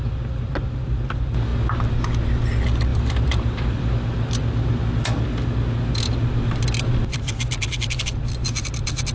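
Socket ratchet clicking as it is worked on the Toyota Highlander's spark plug and ignition coil hardware, with a few scattered clicks and knocks of tools at first, then a fast, even run of ratchet clicks in the second half.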